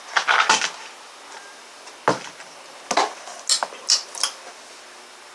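A person drinking a fizzy Pepsi-and-milk mix from a plastic cup: a short run of quiet sips and swallows, then several separate short clicks over the next couple of seconds, mouth and cup sounds as she tastes it.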